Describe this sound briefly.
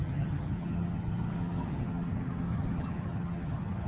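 Street traffic close by: a motor vehicle's engine hums low and steady.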